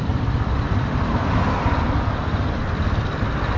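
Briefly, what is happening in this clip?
Road traffic noise: a steady low rumble, with vehicles passing in three slow swells that rise and fade.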